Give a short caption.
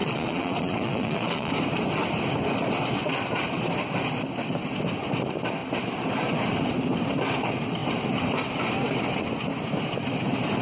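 Indian Railways passenger train running along the track, heard from onboard at an open coach window: a steady rumble and rattle of wheels on rail with frequent clicks, under the working engine of the WDM-3D diesel locomotive hauling it.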